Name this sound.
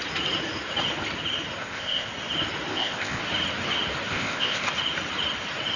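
insect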